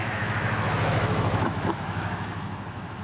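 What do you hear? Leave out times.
Street traffic.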